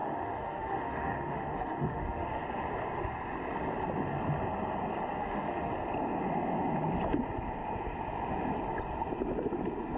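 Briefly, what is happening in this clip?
Muffled underwater noise picked up by a camera moving through the sea: a steady rushing and sloshing of water, with a hum typical of boat engines carried through the water.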